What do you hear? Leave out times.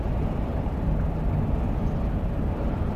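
Steady low rumbling room noise with no speech, an even hum and hiss that does not change.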